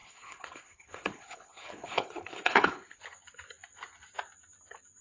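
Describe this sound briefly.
Handling noise from unpacking a wireless microphone kit: rustling and scraping of the black box's foam insert and packaging, with several sharp clicks and knocks.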